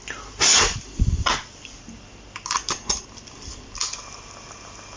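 Clicks and knocks of a portable cassette recorder being handled, its plastic case and buttons worked by hand: a louder knock about a second in, a few light clicks in the middle, and a sharp click about four seconds in, after which a faint steady hum sets in.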